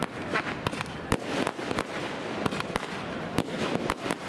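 Fireworks going off in the sky: many sharp bangs and cracks at irregular intervals.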